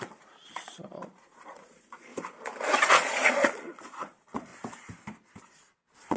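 Cardboard packaging being handled: a paperboard sleeve scraping and rubbing as it slides out of its box, loudest about three seconds in, with scattered small taps and clicks of card.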